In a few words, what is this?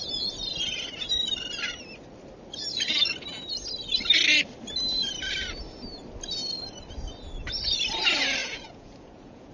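gull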